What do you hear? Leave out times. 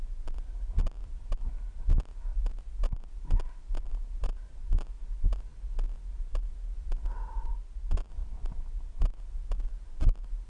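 A runner's footfalls jolting a body-worn camera while jogging on a dirt and grass trail: a steady rhythm of thuds over a constant low rumble on the microphone.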